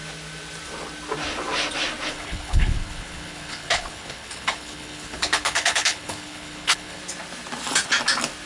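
Hands handling a wooden router guide jig with steel slide rods: scattered knocks and taps of wood and metal, a low thump about three seconds in, a quick run of clicks around six seconds, and more clicks near the end.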